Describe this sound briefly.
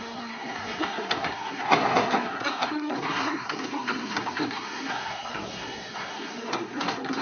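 Tata Hitachi EX 200 excavator's diesel engine and hydraulics running, with a steady whine that steps in pitch. The bucket scrapes and knocks through soil and stones.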